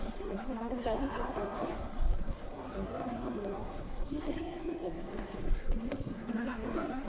bilbao santiago cathedral
In front of the cathedral of bilbao. Cold and windy sunday.
Biscay, Spain